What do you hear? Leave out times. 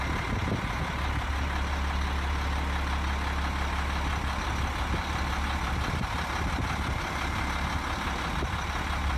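International 2554 vacuum truck's diesel engine idling steadily.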